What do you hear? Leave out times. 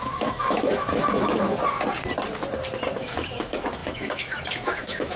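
Half-grown chickens clucking while pecking feed off a concrete floor, with many quick sharp taps of beaks.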